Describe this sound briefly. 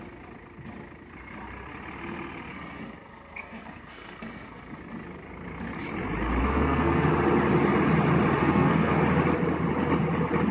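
Hino 500 concrete mixer truck's diesel engine running low.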